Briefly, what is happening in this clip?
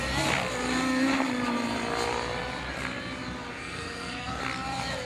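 Radio-controlled helicopter in aerobatic flight: its smoky glow-fuel engine and rotors run hard, and the pitch rises and falls over and over as it manoeuvres and passes by.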